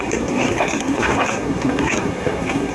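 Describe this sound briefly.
A person chewing and biting pizza close to the microphone: soft crunches and wet mouth clicks, irregular and continuous.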